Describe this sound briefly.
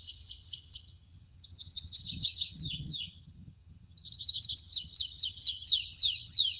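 Tree pipit singing.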